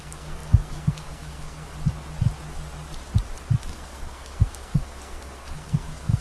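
Slow recorded heartbeat, a double lub-dub thump repeating evenly at roughly 45 beats a minute, over a steady low hum. The higher part of the hum drops out about halfway through and comes back near the end.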